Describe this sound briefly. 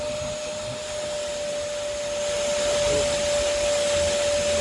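Vacuum cleaner running steadily on a car's interior: a constant whine over an airy suction hiss.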